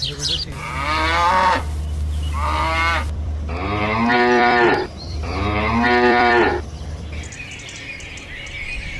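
Bovine mooing: four drawn-out moos in a row, the last two the loudest, ending about six and a half seconds in.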